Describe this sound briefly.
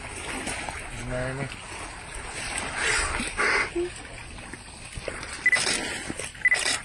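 Short, separate bursts of a woman's voice, gasps and exclamations of surprise and emotion, with a few brief voiced sounds between them.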